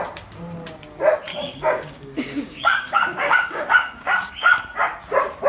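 A dog barking in short yaps: a few scattered barks at first, then a quick, even run of about three a second from about halfway on.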